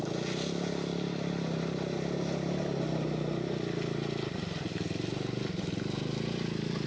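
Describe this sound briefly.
125 cc motorcycle engine running at low speed with a fast, even pulsing beat.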